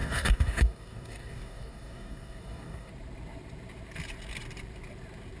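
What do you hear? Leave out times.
Knocks, clicks and light rattles as a netted mangrove jack is handled and unhooked in an aluminium dinghy.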